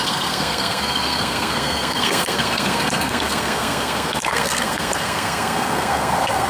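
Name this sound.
ambient noise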